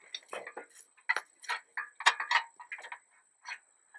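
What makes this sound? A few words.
wrench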